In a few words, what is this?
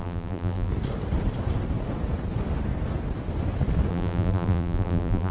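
rumble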